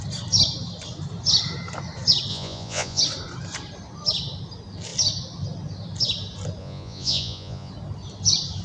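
A small bird calling: a short chirp falling in pitch, repeated about once a second.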